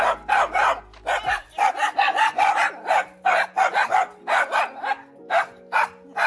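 Small Yorkshire terriers barking in a rapid, unbroken string of short, sharp barks, about three a second.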